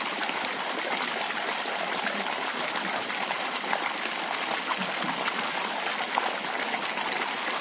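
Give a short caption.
Water jetting from an inflow pipe and splashing steadily into a trout pond.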